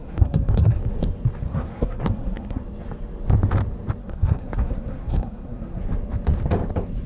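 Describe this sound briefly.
Handling noise from a phone held close while filming.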